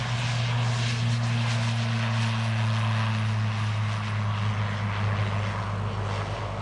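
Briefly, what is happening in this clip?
Pilatus PC-12 NG's single Pratt & Whitney PT6A-67P turboprop engine at takeoff power through the take-off roll and lift-off.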